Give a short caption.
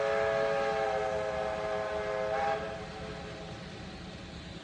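Steam locomotive whistle sounding three long blasts, each a chord of several notes.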